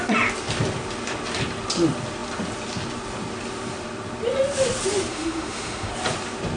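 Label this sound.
cough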